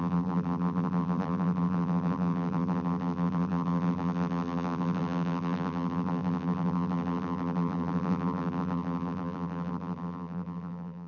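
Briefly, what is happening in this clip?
Lamborghini Urus 4.0-litre twin-turbo V8 exhaust.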